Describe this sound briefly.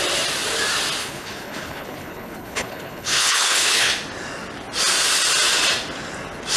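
A person blowing up an inflatable camping pillow by mouth: four long breaths of rushing air into the valve, the first softer, the last three louder.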